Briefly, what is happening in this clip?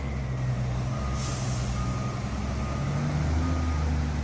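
Container reach stacker's diesel engine running under load, its speed rising and falling as the hydraulic boom lifts and sets a container on a stack.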